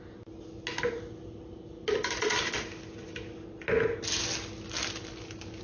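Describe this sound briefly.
Clear plastic zip-top bag crinkling as it is handled, with a few knocks of a plastic container on a granite countertop.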